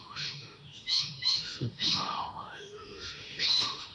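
Birds chirping and calling in short, sharp, repeated calls, the loudest coming near the end.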